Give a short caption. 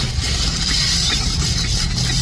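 A person biting into and chewing a Burger King Philly Melt sandwich close to the microphone: scattered small clicks and rustles.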